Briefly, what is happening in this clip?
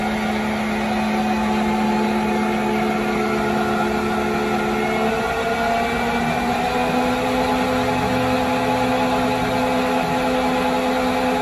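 Sharp 1340VS variable-speed metal lathe running without a workpiece, its spindle turning at about 580 rpm: a steady hum from the motor and gearing with several held tones.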